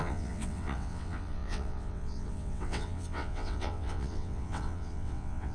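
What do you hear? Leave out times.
Caterpillar hydraulic excavator's diesel engine running steadily while the bucket digs into wet mud, with irregular clanks and knocks from the bucket and arm.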